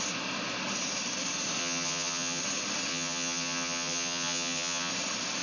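Airbrush spraying 2K clear coat: a steady hiss of air and paint mist, which cuts out for about half a second just under half a second in, over a steady lower hum.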